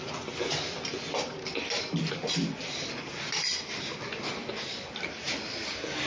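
Spoons clinking and scraping on stainless-steel plates as people eat, in scattered light taps with a louder clink about three and a half seconds in.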